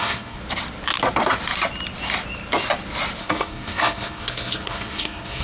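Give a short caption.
Hand screwdriver working screws on the plastic chassis of a Caldera 10E radio-controlled truck: irregular clicks, taps and scrapes as the screwdriver and parts are handled.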